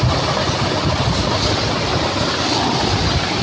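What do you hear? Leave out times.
Steady background hum.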